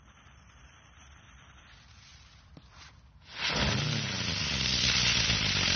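A розочка ground-spinner firework: its fuse burns quietly for about four seconds, then the firework ignites with a loud, steady hiss of spraying sparks that lasts to the end.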